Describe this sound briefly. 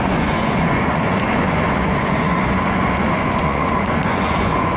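Stadler FLIRT 3 electric multiple unit moving off through the yard: its running noise carries a steady electric whine and slowly grows louder.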